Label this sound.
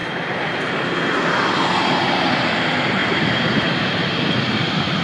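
jet airliner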